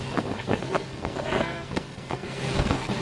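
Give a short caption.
Motorboat engine running steadily at speed while towing, over the rush of the wake, with wind buffeting the microphone.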